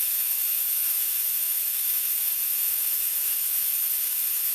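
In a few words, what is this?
compressed air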